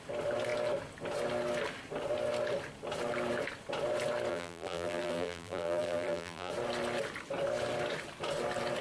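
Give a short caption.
Electrolux LWI13 top-loading washing machine agitating a load of towels in water.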